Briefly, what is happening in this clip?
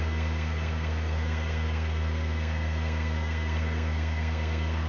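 Kioti DK40se tractor's diesel engine idling steadily, with a thin high whine running over the engine note.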